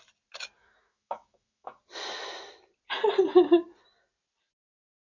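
A person's breathy exhale followed by a short voiced gasp, after three faint clicks.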